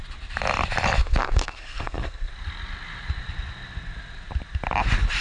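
Handling noise from a gloved hand on the camera: rubbing and scraping on the microphone, with two sharp knocks about a second in, over a low wind rumble.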